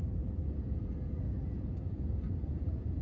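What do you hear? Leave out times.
Jet airliner cabin noise heard from a window seat over the wing during landing.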